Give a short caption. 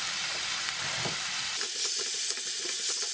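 Shrimp, Vienna sausages and onion sizzling as they stir-fry in a frying pan, stirred with a wooden spatula.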